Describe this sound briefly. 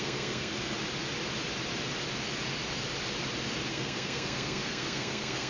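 Steady, even hiss of background noise with a faint low hum, unchanging throughout and with no distinct events.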